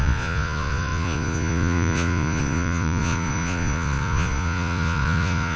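Losi Rock Rey RC rock racer's electric motor and gears whining steadily as it carries a child's weight at low speed, with a sharp knock at the very start and a lighter one half a second later.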